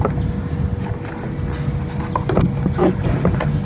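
Scattered short clicks and soft knocks as a rubber dust cover is pressed and worked back onto the back of a car headlight housing, over a steady low hum.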